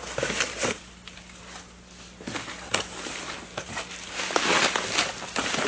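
Bubble wrap and cardboard packing crinkling and rustling as exhaust parts are handled and lifted out of a shipping box. It goes quieter for about a second and a half, then picks up again.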